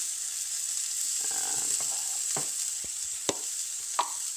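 Floured Atlantic cod fillet frying in hot oil in a pan: a steady high sizzle, with three sharp clicks about two and a half, three and a half and four seconds in.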